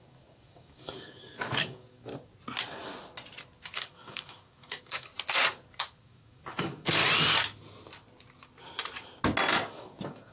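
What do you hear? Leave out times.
Power drill-driver running in a series of short bursts, its pitch rising and falling within each, as hex screws are backed out of a clothes dryer's sheet-metal base. Small clicks and knocks of handling come between the bursts.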